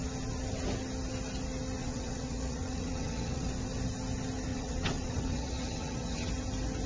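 Steady electrical hum with a constant hiss, and a faint click about four and a half seconds in.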